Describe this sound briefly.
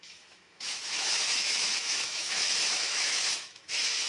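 Thin plastic produce bags rustling and crinkling as vegetables are handled.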